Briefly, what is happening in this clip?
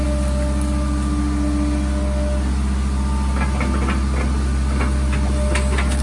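Excavator's diesel engine running steadily with a low hum.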